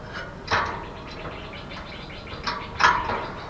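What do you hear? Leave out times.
A caged spotted dove moving about its wire cage, making a few sharp knocks and rattles.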